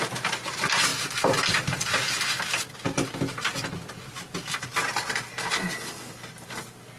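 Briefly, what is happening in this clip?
Plastic set square scraped firmly back and forth over an adhesive transfer film laid on printed photo paper, pressing the adhesive onto the print.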